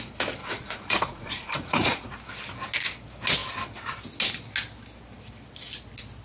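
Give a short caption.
Dried-out, crusty rubber seal being pried and torn out of a 1951 Chevrolet vent window's metal frame. Scattered scrapes, clicks and small metal clinks.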